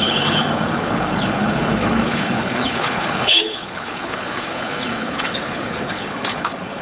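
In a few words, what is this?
road traffic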